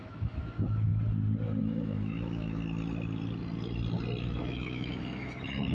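Road traffic heard while riding on a highway: a vehicle engine runs steadily, getting louder about half a second in, over the rush of traffic, with a higher rising engine or tyre sound near the end.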